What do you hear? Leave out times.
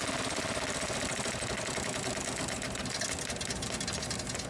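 Film projector running with a steady mechanical whir and rapid clatter.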